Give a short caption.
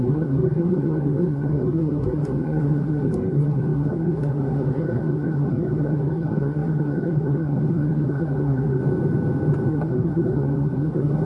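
Steady jet engine drone and rushing airflow inside the cabin of a Boeing 757-200 in its climb, with a steady high tone running through it.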